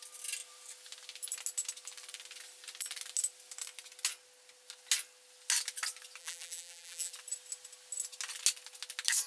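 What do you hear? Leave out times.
Repeated sharp metal clinks and knocks from a welded steel bed frame being handled and shifted onto axle stands, over a steady hum.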